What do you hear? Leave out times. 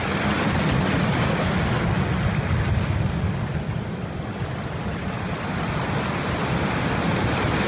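Sea surf washing onto a stony beach in slow swells that rise and fall, with wind buffeting the microphone.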